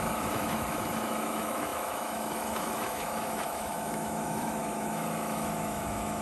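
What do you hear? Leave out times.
V8 engine of a 1940 Boyce & Sons race boat running under way, with a steady rush of wind and water.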